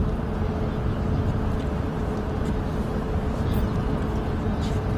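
Steady low rumble of outdoor background noise, like wind on the microphone or distant traffic, with a faint constant hum running through it.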